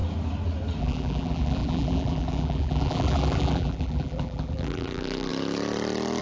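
Harley-Davidson Iron 883's air-cooled V-twin engine running close by with a deep rumble as the bike is ridden off. About four and a half seconds in, the rumble gives way to a smoother tone that rises slowly in pitch.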